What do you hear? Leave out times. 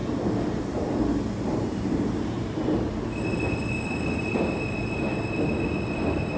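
An R160 New York City subway train departing slowly along the platform, its wheels and running gear rumbling steadily.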